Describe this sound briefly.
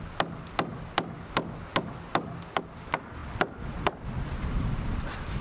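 Hammer driving a nail into a barn-wood board.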